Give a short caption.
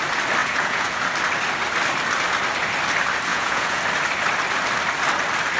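Hailstorm: hailstones falling hard, a loud steady clatter of countless small hits on the ground and the surfaces around.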